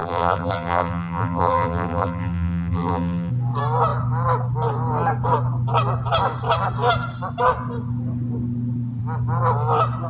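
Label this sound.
goose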